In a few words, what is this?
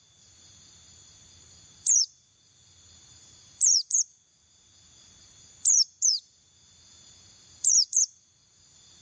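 white-eye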